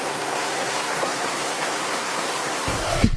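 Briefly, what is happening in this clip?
Steady rain pattering, an even hiss with scattered drop ticks.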